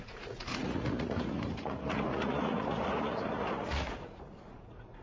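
A single heavy thump about three and a half seconds in, over a rustling, noisy background that dies down after it.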